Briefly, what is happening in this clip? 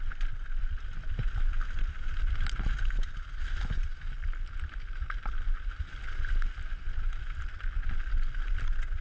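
Mountain bike riding fast down a rough dirt trail: a heavy rumble of wind on the microphone and tyres on the ground, with the bike rattling and knocking over bumps, roots and stones, and a steady high hum throughout.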